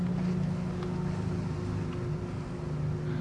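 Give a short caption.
A steady low engine drone, as of a motor idling close by, with a few faint pops.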